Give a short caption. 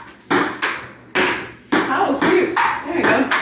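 Table tennis rally.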